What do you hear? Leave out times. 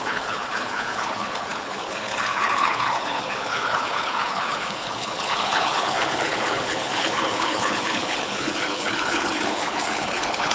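N gauge model tank locomotive running on its track: a steady motor whirr with fast clicking of the small wheels over rail joints as it hauls a coach.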